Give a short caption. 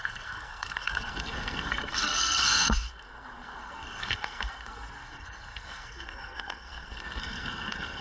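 Scuba diver breathing through a regulator underwater.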